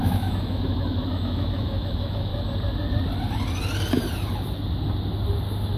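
Brushed 35-turn electric motor and gearbox of a 1/10-scale RC crawler whining as it drives, the whine rising and then falling in pitch about three and a half seconds in as the throttle is opened and eased off.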